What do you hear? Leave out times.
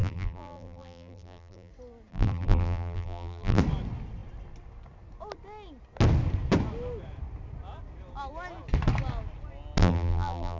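Aerial fireworks shells bursting overhead.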